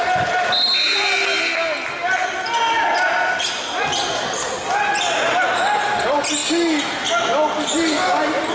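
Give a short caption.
Basketball game in a gym: the ball bouncing on the hardwood amid shouting voices, all echoing in the hall.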